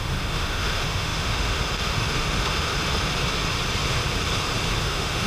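Ocean surf washing over a rocky shore, a steady rushing noise, with a low wind rumble on the microphone.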